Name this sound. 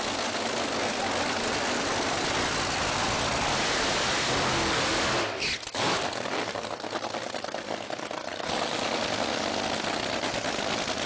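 dragster engine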